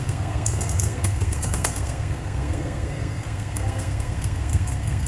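Typing on a computer keyboard: quick runs of keystrokes, dense for the first two seconds and sparser after, over a steady low hum.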